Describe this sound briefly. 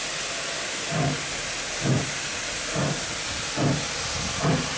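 SECR steam locomotive pulling away with its train.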